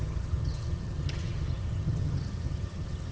Calgary old seafood market action 03
sound action in the empty cooler room at the former seafood market of Calgary
Alberta, Canada